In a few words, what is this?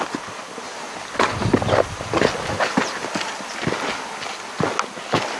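footsteps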